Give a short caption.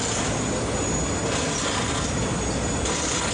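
Hardboard production line machinery running: a steady mechanical hum from the rollers and drives.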